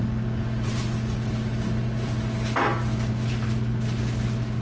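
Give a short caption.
Kitchen handling sounds over a steady low hum: scattered knocks and clatter as a refrigerator door is opened and food containers are handled.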